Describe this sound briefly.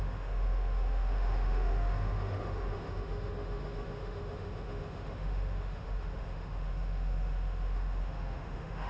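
Cat 336 excavator's diesel engine running inside the cab, with a hydraulic whine that steps up and down in pitch as the machine is worked.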